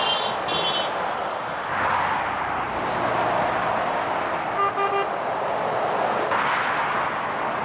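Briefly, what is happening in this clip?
Motorway traffic of lorries and cars, tyre and engine noise swelling and fading as each vehicle passes.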